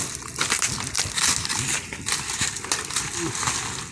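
Dry crinkling and crackling, an irregular run of sharp crackles from something dry being crushed or handled close by, easing off near the end.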